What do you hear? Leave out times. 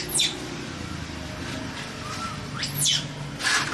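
Baby macaque crying: short, soft chirping cries and about four shrill squeals that shoot up in pitch and drop straight back down.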